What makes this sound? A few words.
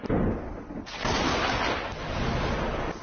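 thunder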